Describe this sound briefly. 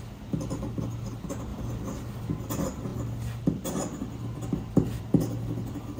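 Metal dip-pen nib on a feather quill scratching faintly across paper as it writes, with short irregular scratches and small ticks as the nib touches down and lifts between letters.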